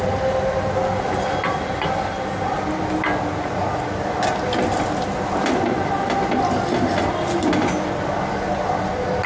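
Metal serving spoon clinking and scraping against a clay cooking pot and a ceramic serving plate as mutton curry is dished out: scattered sharp clinks, two louder ones about three seconds in and near the end, over a steady background hum.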